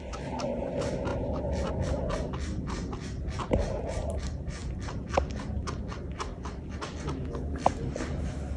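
Chinchilla chewing a piece of banana: a steady run of quick clicking chews, about four or five a second, with a few sharper clicks standing out.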